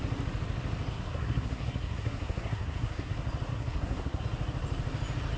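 Motorcycle engine running with a steady low rumble.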